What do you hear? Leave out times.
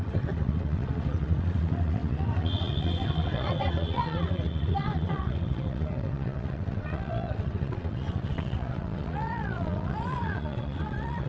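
A steady low rumble of road traffic with distant human voices.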